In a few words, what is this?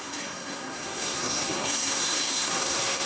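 train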